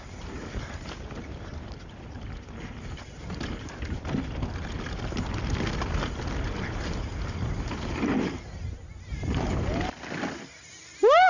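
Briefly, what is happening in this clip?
Mountain bike ridden fast down a dirt and wooden-boardwalk trail: wind rumbling on the camera microphone mixed with tyre and bike rattle.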